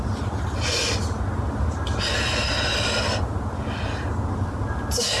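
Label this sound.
breathing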